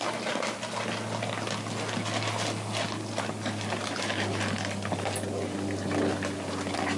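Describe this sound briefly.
Three dogs eating dry kibble from bowls: faint, fast, irregular crunching and clicking of food and teeth against the bowls.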